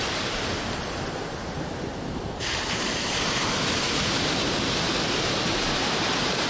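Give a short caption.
Ocean surf washing and breaking close around the microphone at water level, with wind on the microphone.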